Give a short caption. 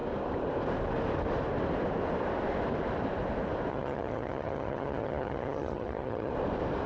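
Motorcycle cruising at a steady speed: an even rush of wind and road noise over the running engine, with no revving or gear changes.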